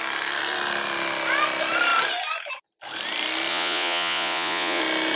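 Vintage Black & Decker electric fillet knife running in two bursts of about three seconds each, with a short stop about two and a half seconds in, as its reciprocating blades cut a crappie fillet free of the skin. Its motor hum stays steady, with a wavering higher tone partway through the first burst.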